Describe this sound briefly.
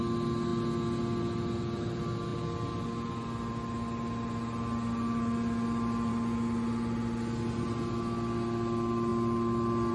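Hydraulic power unit of a scrap metal baler press running.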